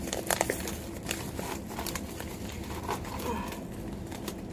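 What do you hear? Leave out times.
Padded kraft bubble mailer being torn and pulled open.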